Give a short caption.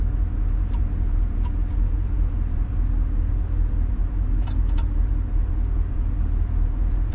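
Tow truck engine idling steadily.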